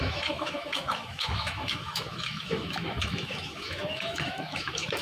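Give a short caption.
Close-miked chewing and mouth sounds of a person eating.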